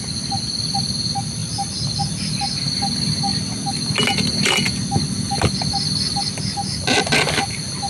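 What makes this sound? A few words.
chainsaw file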